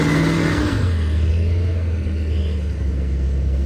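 Vehicle engine revving under load while a pickup stuck in soft sand is towed out on a strap, then easing off about a second in to a steady low running note.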